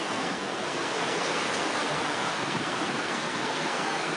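Steady, even rushing noise of outdoor background ambience, with no distinct calls or events.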